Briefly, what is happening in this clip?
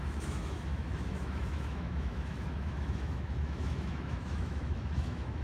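Norfolk Southern freight train of loaded steel-slab gondola cars rolling past behind its diesel locomotives.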